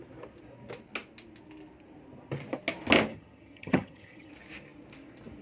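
Scattered small clicks and light knocks of hands handling wires and plastic connectors in a scooter's wiring loom, with a louder knock about two and a half seconds in.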